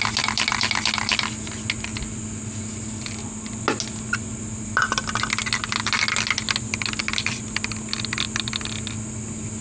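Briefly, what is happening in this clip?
A stiff brush scrubbing an Acura RSX brake caliper in bouts of fast scratchy strokes, cleaning the metal before it is painted.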